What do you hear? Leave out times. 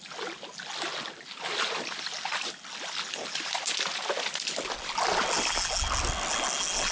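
A hooked trout splashing and thrashing in shallow water as it is played in, with wading splashes.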